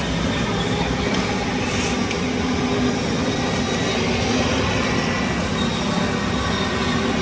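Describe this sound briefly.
Children's battery-powered ride-on toy cars driving on concrete: a steady electric-motor whir with the plastic wheels rolling.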